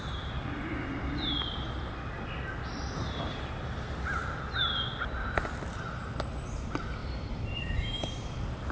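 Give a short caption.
Birds calling.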